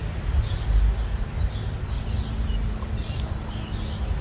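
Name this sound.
dog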